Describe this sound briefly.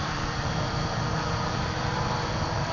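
A radio-controlled Revolver aerobatic plane's Super Tigre 90 two-stroke glow engine, a loud high buzz in flight.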